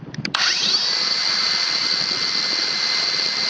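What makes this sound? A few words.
circular saw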